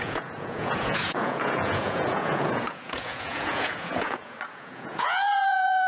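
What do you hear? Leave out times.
Skateboard wheels rolling over a smooth indoor concrete floor, with sharp clacks of the board popping and landing.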